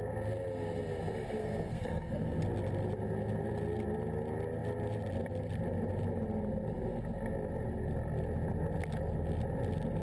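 Can-Am ATV engine running while riding, its pitch rising and falling with the throttle every few seconds over a steady low rumble from the machine and terrain.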